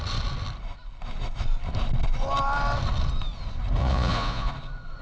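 Wind rushing over the action camera's microphone as a bungee jumper swings on the cord after the free fall. A short cry about two and a half seconds in.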